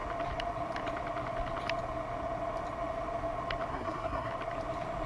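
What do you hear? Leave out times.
A steady machine hum with a constant high whine, with light clicks scattered irregularly throughout.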